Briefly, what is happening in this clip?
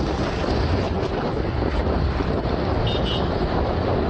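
Wind buffeting the microphone on a moving motorcycle, with engine and traffic noise underneath; steady throughout.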